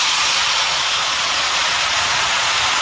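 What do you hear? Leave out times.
HO- and N-scale model trains running on the helix track: a steady whir and rattle of small electric locomotive motors and metal wheels on the rails.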